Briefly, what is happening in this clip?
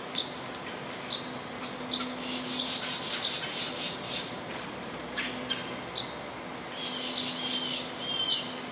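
Wild songbirds calling: repeated short, sharp, falling chip notes.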